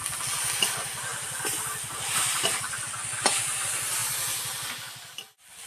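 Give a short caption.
Helencha greens frying in a wok: a steady sizzle and hiss, with a few sharp scrapes and clicks of the metal spatula against the pan. Underneath runs a low, fast throbbing hum like a motor.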